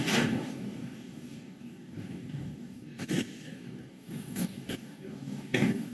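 A few sharp knocks and clatters of objects handled on a desk, over the low murmur of a room full of people moving about.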